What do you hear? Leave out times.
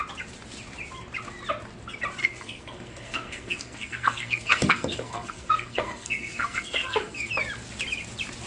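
A flock of young chickens clucking and chirping while they feed on corn on the cob, many short high calls throughout.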